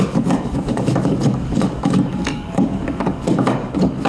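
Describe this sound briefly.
A screwdriver clicking, knocking and scraping against the metal heating plate of a 3D sublimation vacuum machine while the last screw is worked out from under the logo. The clicks come irregularly, some of them sharp.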